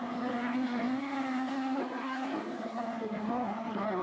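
Engines of several autograss race cars running hard at high revs on a dirt track. The steady engine note drops slightly in pitch about halfway through.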